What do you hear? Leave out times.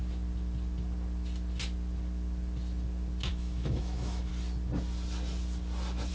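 A steady low electrical hum under a few light clicks and taps and some faint rustling, as stickers and a patch are handled and pressed onto a wooden wall.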